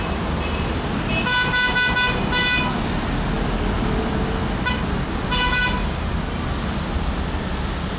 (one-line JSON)
{"title": "Zuoying - Level crossing", "date": "2012-03-03 15:29:00", "description": "Warning tone, Train traveling through, Traffic Noise, Rode NT4+Zoom H4n", "latitude": "22.68", "longitude": "120.30", "altitude": "7", "timezone": "Asia/Taipei"}